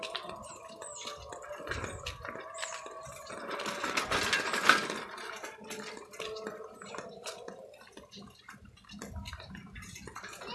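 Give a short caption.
Voices talking, a child's among them.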